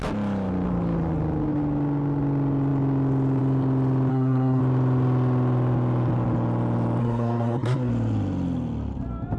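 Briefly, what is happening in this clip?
Drift car's engine revving hard, its pitch climbing and dropping again and again, over a heavy hiss of spinning, sliding tyres.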